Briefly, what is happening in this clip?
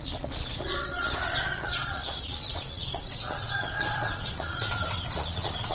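Chickens in the background: a rapid run of high peeping chirps throughout, with clucking and a few held lower tones.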